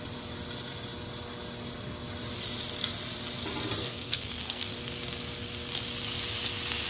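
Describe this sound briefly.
Olive Wagyu fillet steak pieces sizzling on a teppanyaki steel griddle, with a few light clicks of knife and fork against the hot plate.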